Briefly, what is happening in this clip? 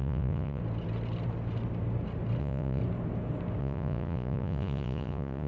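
Steady low engine drone and road noise heard from inside a moving vehicle.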